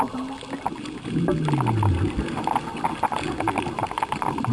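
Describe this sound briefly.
Scuba diver breathing through a regulator underwater: exhaled bubbles gurgle.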